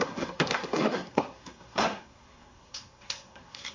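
Small hobby razor saw cutting through a fiberglass fuselage skin: quick back-and-forth rasping strokes, about three a second, for about two seconds, then the sawing stops and a few light clicks follow.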